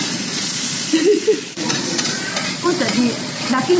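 Thin slices of beef sizzling on a hot stainless-steel grill plate, stirred and turned with metal tongs; a steady frying hiss.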